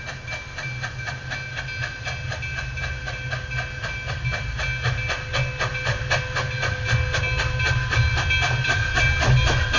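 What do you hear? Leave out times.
Nickel Plate Road 765, a 2-8-4 Berkshire steam locomotive, approaching on a straight track.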